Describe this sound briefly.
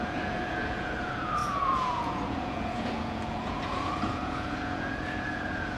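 A siren wailing slowly up and down, about two full rises and falls, with a steady tone under it. Beneath it is a low rumble from the slowly passing train of diesel locomotives.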